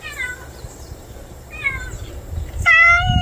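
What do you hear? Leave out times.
Stray cat meowing: two faint short meows.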